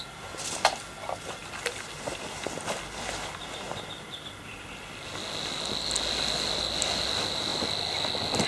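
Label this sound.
cricket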